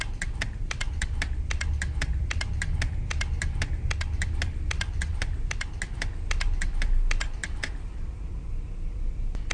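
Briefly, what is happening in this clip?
Electromechanical relays clicking as they switch the lamps of the Blinkenlights light installation on and off.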